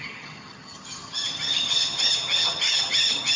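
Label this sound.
bird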